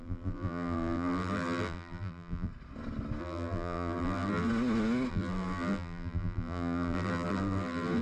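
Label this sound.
motorcycle engine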